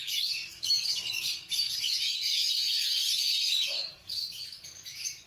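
A flock of caged lovebirds chattering: dense, continuous shrill chirping from many birds at once, thinning briefly about three and a half seconds in.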